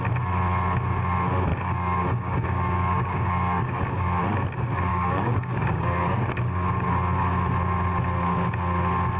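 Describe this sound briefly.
Racing powerboat's engines running hard at a steady pitch as the boat runs at speed over choppy water, with wind and water noise on the onboard microphone.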